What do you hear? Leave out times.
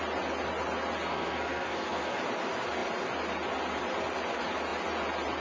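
Whitewater rushing through a river rapid: a steady, dense wash of fast water heard from close by.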